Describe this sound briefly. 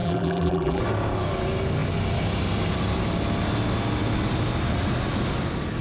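Ford F-150 5.4-litre V8 engines at full throttle in a side-by-side drag race, the nearer single-turbo truck's engine note climbing as it pulls through the gears.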